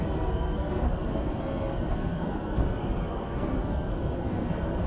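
Interior of a JR Chuo-Sobu Line local commuter train in motion: a steady low rumble of the running train, with a sharp clack near the end.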